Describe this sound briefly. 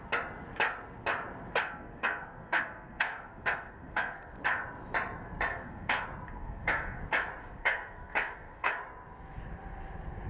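Wind buffeting the microphone.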